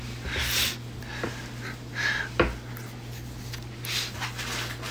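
Pembroke Welsh corgi puppy giving a few faint snuffling breaths, spaced a second or two apart, while held on its back, with a light knock about two and a half seconds in, over a steady low hum.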